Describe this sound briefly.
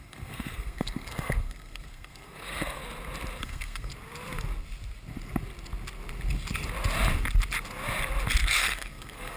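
Skis carving through deep powder snow, a hissing whoosh that swells and fades with each turn, with low wind buffeting on the camera's microphone.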